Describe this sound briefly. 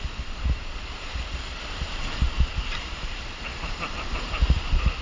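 Whitewater rapid rushing and splashing around a raft, with wind and spray buffeting the microphone in frequent low thumps.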